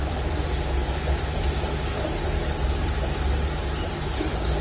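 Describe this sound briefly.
Steady low hum with an even rushing noise over it, from the aquarium's air pump and water circulation running continuously.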